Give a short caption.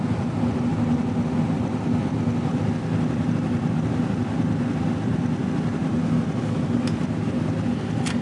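A steady low machine hum, even throughout.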